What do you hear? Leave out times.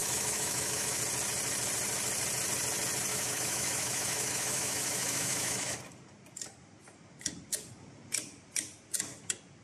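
HighTex 7273PLK/R extra heavy-duty automatic bar-tacking sewing machine running at high speed, stitching a bar tack through thick safety rope with a dense, rapid needle rhythm.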